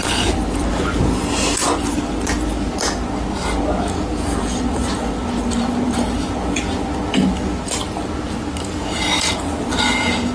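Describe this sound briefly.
Fingers dabbing and rubbing pastry crumbs on a bamboo board, with many sharp, irregular clicks and taps, along with mouth sounds as the crumbs are eaten.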